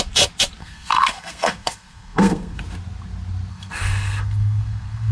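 Hand-handling noises: a quick run of sharp clicks and taps, with a louder knock near the middle. A brief hiss comes about three and a half seconds in, and a low steady hum runs from there on.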